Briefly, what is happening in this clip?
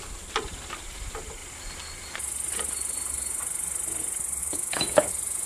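A few light metallic clicks and taps as a wrench is worked on a bolt of a Briggs & Stratton 10 hp engine.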